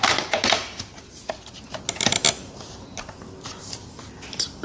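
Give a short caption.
Irregular plastic clicks and knocks as the orange top cover of a Stihl MS180 chainsaw is fitted back on and the saw is handled, with two short rustling noises.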